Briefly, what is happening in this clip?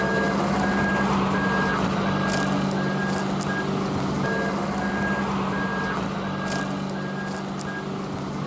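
A vehicle's backup alarm beeping steadily over a running diesel engine.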